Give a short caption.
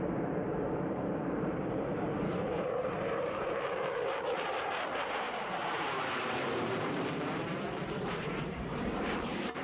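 Saab JAS 39 Gripen fighters' Volvo RM12 turbofans in afterburner on takeoff: continuous loud jet noise.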